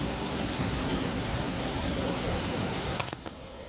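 Steady rushing hiss of fountain jets splashing into a pool, with faint voices of people in the background. About three seconds in, the sound drops away abruptly with a couple of clicks.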